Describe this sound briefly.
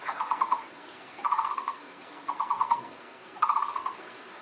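Taiwan barbet calling.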